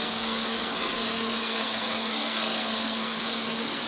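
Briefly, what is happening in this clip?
LHWS-1000 sawdust hammer crusher and its discharge fans running, a loud steady machine noise with a low hum under a strong high hiss.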